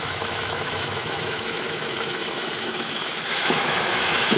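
Garlic water poured into hot ghee and browned onions, sizzling and bubbling hard in the pot. The sizzle grows louder about three and a half seconds in.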